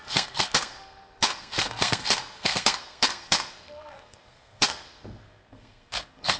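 Airsoft rifle shots fired one at a time in quick, irregular strings of sharp snaps, with a lull of about a second and a half near the middle before a few more shots near the end.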